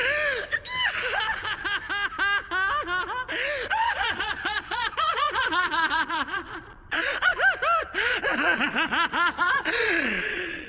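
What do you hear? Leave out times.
Anime voice acting.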